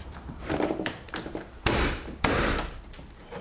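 Plastic tweeter trim piece being pushed and slid into the door's mirror corner: rubbing and knocking of plastic on plastic, with two louder scrapes about one and a half and two and a half seconds in.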